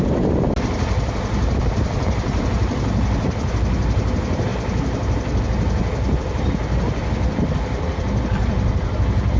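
Ferry boat's engine running with a steady low rumble. The sound changes abruptly about half a second in, to a more even rumble.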